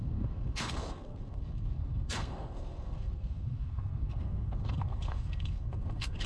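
Three shotgun shots about a second and a half apart, over steady wind buffeting the microphone, followed near the end by a quick run of fainter sharp clicks and knocks.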